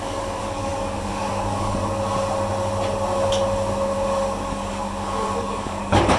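Sheet-steel mixer machine running with a steady mechanical hum. Two loud knocks come in quick succession near the end.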